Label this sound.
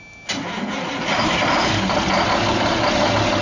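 garbage truck engine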